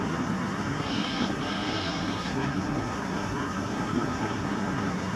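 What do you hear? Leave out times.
Steady engine and machinery rumble of a pilot boat holding alongside a ship's hull, with a thin, steady high whine above it.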